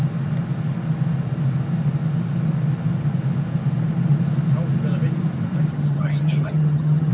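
Steady low rumble of a full-flight simulator's engine and runway sound during the takeoff roll, with faint voices in the background partway through.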